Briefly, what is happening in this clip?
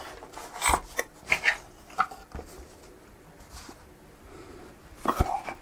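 A cardboard multimeter box being opened and its contents handled.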